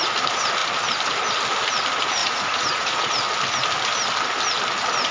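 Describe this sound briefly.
Heavy rain falling and pouring off a roof edge: a steady hiss of water.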